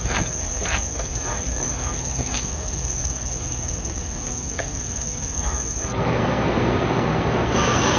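Steady, high-pitched insect chorus that cuts off suddenly about six seconds in, leaving a faint hiss.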